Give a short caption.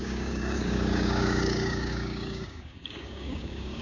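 Minibike engines running and revving as the bikes ride past on grass.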